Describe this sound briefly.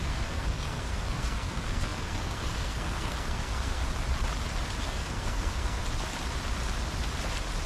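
Steady rain falling, with many individual drops ticking sharply over a constant hiss and a low rumble underneath.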